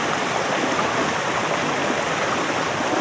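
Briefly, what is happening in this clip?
Steady rush of water from a rocky forest stream, an even hiss that does not change.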